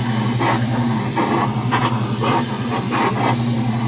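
Small handheld fuel torch hissing steadily as it is passed over wet poured acrylic paint to pop air bubbles.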